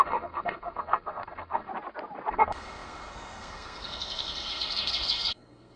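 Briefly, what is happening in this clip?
A run of different animal calls, one short clip after another.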